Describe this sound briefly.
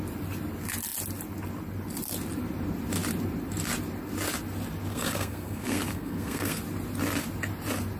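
Crisp kerupuk cracker being bitten and chewed.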